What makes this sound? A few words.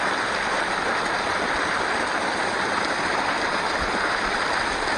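creek water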